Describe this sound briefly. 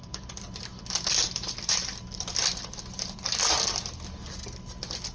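Foil trading-card pack being torn open and crinkled by hand.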